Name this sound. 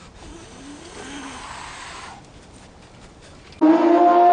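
sheep, elephant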